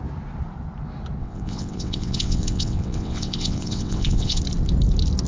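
Water dripping and splashing in small drops as it is poured from a small plastic cup into a cupped hand. The drips come as a quick irregular run from about one and a half seconds in.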